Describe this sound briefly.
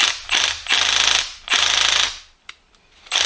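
Milwaukee Fuel cordless impact wrench hammering in about eight short bursts on the nut that holds a turbocharger compressor wheel on its shaft.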